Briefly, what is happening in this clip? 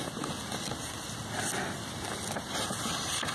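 Paper journal pages being turned by hand: faint rustling with scattered sharp crackles and ticks.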